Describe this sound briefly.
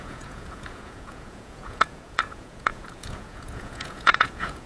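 Footsteps crunching through frozen snow and over rock, muffled by the action camera's housing.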